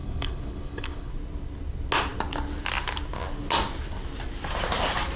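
Pages of a large picture book being turned and handled: two short sharp taps, about two and three seconds in, then a soft paper rustle.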